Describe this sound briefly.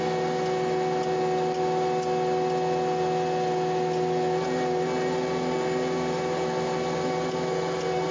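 Cat 289D3 compact track loader's diesel engine running steadily under working load, heard from inside the closed cab, with a steady whine over the engine drone.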